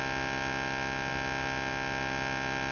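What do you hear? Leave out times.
Steady electrical mains hum with a stack of higher overtones, unchanging throughout.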